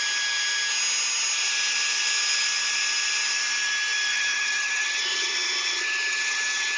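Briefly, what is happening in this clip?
Small handheld heat gun running steadily over wet epoxy resin, its fan motor giving a high whine over a rush of air.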